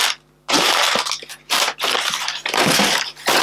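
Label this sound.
paper bag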